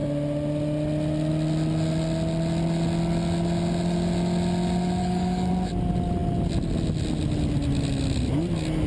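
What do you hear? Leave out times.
Onboard sound of a Lola Mk1 sports racer's engine on track.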